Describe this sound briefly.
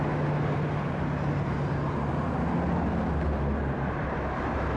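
Street traffic on a busy city boulevard: cars and other vehicles passing with a steady hum of engines and tyres, the sound changing abruptly a few times as the shots change.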